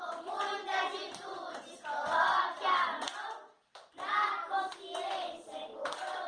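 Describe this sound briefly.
A group of children singing together in phrases while clapping their hands in a body-percussion rhythm, with short breaks between phrases.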